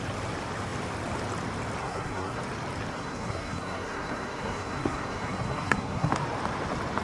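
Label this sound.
rain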